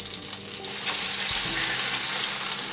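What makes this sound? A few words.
frying burger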